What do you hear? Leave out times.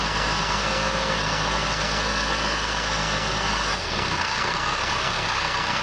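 Case skip loader's diesel engine running steadily while the loader arms and rear box blade are worked on the hydraulics.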